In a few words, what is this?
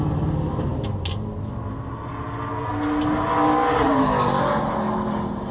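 race car engine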